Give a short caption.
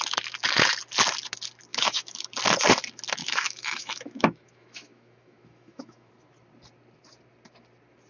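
A foil wrapper of a 2020 Bowman baseball card pack being torn open and crumpled.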